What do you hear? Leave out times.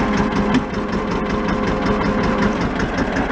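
1964 Deutz D15 tractor's single-cylinder air-cooled diesel engine running as the tractor is put in gear and driven off, heard from the driver's seat.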